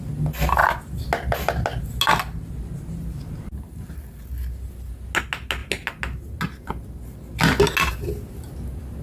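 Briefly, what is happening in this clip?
Plastic toy food pieces and toy kitchen utensils clacking and tapping against a plastic cutting board and basket, in bursts.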